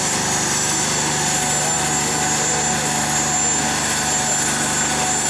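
Farm tractor engine running steadily at a constant pitch, with no change in speed.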